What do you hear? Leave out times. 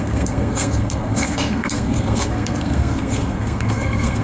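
Pink icing-and-jelly hybrid slime being kneaded, folded and stretched by hand, giving off faint, scattered crackles and pops: the "sizzly" sound of a well-set icing slime.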